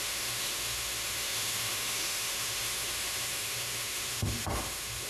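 Marinated chicken pieces sizzling steadily as they shallow-fry in oil in a nonstick pan, with onion slices frying in a second pan. Near the end come two sharp knocks in quick succession.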